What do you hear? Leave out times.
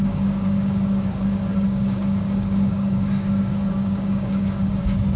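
Steady low background hum with a few faint clicks from metal knitting needles being worked.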